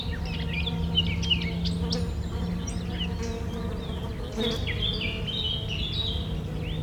Soundscapes > Nature
250418 10h44 flying bugs West of Gergueil
Subject : At the edge between forest and field, there was a bush with a fair bit of bug activity. Date YMD : 2025 04 18 12H Location : Gergueil France. Hardware : Tascam FR-AV2, Rode NT5 ORTF Weather : Half clear half cloudy. Processing : Trimmed and Normalized in Audacity. Probably some fade in/out.
countryside, rural, Tascam, FR-AV2, cote-dor, country-side, field, bugs, ORTF, france